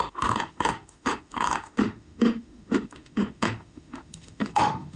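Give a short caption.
A person biting into and chewing a block of white chalk close to the microphone.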